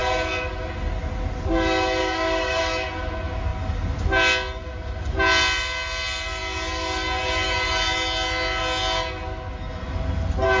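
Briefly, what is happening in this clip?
Diesel locomotive air horn sounding a long series of blasts, some long and some short, with several tones at once. The low rumble of the moving train runs underneath.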